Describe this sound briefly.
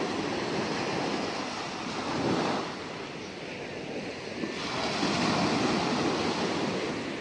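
Small sea waves breaking and washing up a fine-pebble shore.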